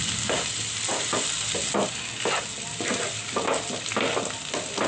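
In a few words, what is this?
spatula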